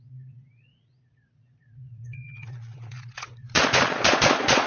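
A shot timer beeps once about two seconds in. About a second and a half later a CZ P01 9mm pistol fires five quick shots in a rapid string.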